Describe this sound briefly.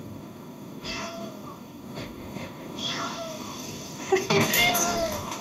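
Recorded domestic cat meows played back from a laptop speaker.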